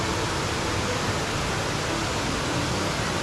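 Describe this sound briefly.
Steady rush of running water, an even hiss that does not change.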